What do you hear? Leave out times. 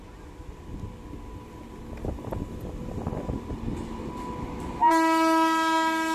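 A WAP-7 electric locomotive approaching with the rumble of its wheels on the rails growing louder.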